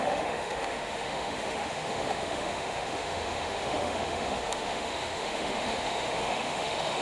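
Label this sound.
traffic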